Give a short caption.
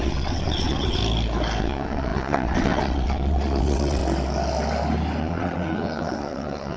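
Heavy diesel trucks and road traffic running steadily, a low engine drone with road noise that eases slightly.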